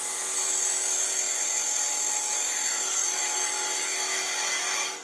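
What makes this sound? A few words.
wood lathe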